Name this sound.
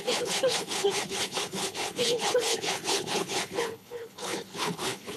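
hand saw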